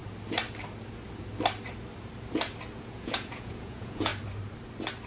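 Six faint, sharp clicks about a second apart over a low steady hum.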